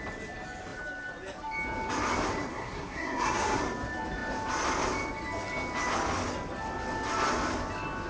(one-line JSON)
{"title": "Neudorf Ouest, Strasbourg, France - Prototype no3", "date": "2012-09-22 17:23:00", "description": "Installation Sonore - Tour Seegmuller - Ile Malraux - Strasbourg - Enregistré le 22 Septembre 2012 à 17h23 - Dans le cadre de l'Exposition collective \"La Zone\"", "latitude": "48.57", "longitude": "7.76", "altitude": "139", "timezone": "Europe/Paris"}